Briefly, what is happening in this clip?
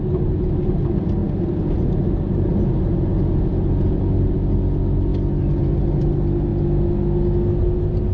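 Renault Mégane 3 RS 275 Trophy's 2.0-litre turbocharged four-cylinder heard from inside the cabin under acceleration.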